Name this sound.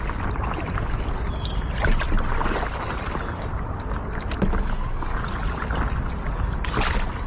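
paddle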